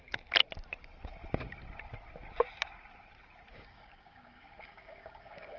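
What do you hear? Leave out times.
Sea water sloshing and gurgling around a GoPro camera held half under the surface, heard muffled, with several sharp knocks on the camera housing.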